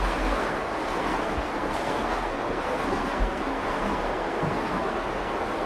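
Steady rushing of the Virgin River's shallow water flowing through the canyon, with a few brief low rumbles of wind on the microphone.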